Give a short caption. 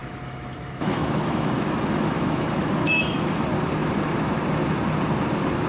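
Bus engines and street traffic.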